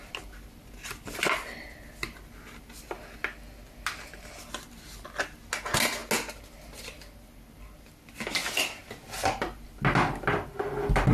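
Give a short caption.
Album packaging being handled: a cardboard sleeve rustling and scraping, and a metal tin case being slid out and set down, with scattered taps and clicks. The loudest knock.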